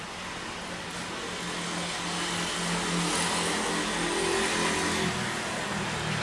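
A low, steady motor hum that grows louder over a few seconds and eases slightly near the end.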